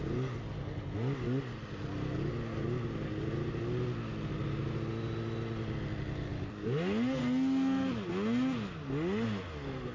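Two-stroke mountain snowmobile engine revving through deep powder, its pitch rising and falling with the throttle. About six and a half seconds in it gets louder, with several quick rev surges in a row.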